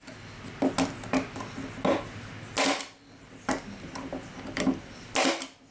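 Pneumatic brad nailer firing brads through a wooden edge strip into a plywood panel: a series of sharp snaps about a second apart, some louder than others.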